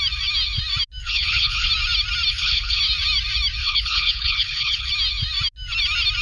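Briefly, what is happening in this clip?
A flock of gulls calling over one another in a dense, unbroken chorus of short harsh calls, over a low rumble.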